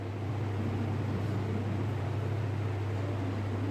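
Steady low background hum with an even hiss over it, like a running fan or appliance, with no distinct knocks or clicks.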